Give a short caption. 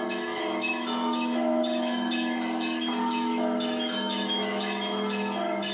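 Russian Orthodox belfry bells rung together in a continuous peal (zvon). Several bells of different sizes are struck in quick, overlapping strokes, their clappers pulled by long ropes from the ground, with the deep tones of the big bells humming steadily beneath the rapid small-bell strikes.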